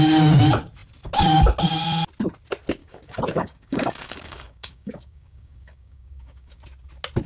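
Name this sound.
air tool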